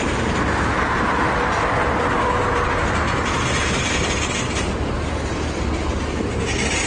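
Freight cars of a climbing Norfolk Southern train rolling past, wheels rumbling steadily over the rails. Three short spells of high metallic wheel noise come through: near the start, in the middle and near the end.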